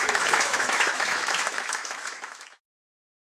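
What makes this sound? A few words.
applause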